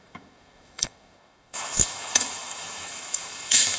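Sharp clicks and knocks picked up by a video-call microphone: one about a second in, a loud knock at about two seconds and another near the end. Just before the middle a steady hiss comes on, a sign that the microphone has gone live during audio troubleshooting.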